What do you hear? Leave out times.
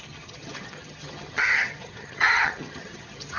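House crows cawing.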